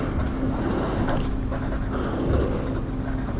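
Marker pen faintly scratching on paper in short strokes while handwriting words.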